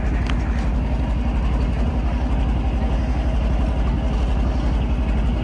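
An engine idling steadily.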